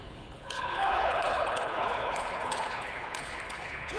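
A table tennis rally: the celluloid-type plastic ball clicks sharply off the bats and the table several times, a few tenths of a second apart. From about a second in, a murmur of crowd voices runs underneath.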